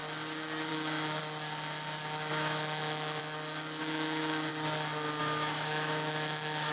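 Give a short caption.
Stel Max 403s pulsed MIG welding arc on aluminum with ALSi5 wire and straight argon shielding gas: a steady, continuous hiss with a low, even buzzing hum underneath, held without a break through one long bead.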